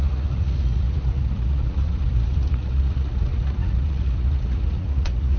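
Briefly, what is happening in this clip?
Steady low rumble of a car ferry's engines under way, heard from inside the passenger cabin.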